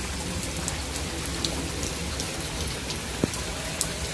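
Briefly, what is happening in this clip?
Steady rain falling, with many separate sharp drop hits throughout.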